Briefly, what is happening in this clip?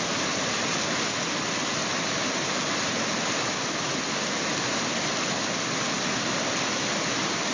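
Mountain creek rushing over rocks through small rapids: a loud, steady rush of water with no breaks.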